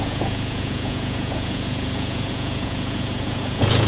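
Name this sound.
truck engine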